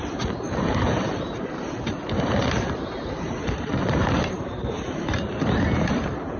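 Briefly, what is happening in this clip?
A hand hoe dragged through forest turf, tearing roots and scraping soil as a strip of turf is peeled up and rolled, in several pulls with a few sharp clicks.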